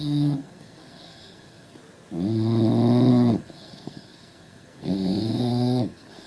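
Sleeping bulldog snoring. One snore ends about half a second in, then two more follow, each lasting about a second and spaced a couple of seconds apart.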